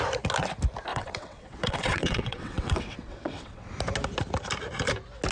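Close handling of a children's board book as a page is turned: a run of clicks, knocks and rubbing of the stiff pages and plastic cover, loudest about two seconds in.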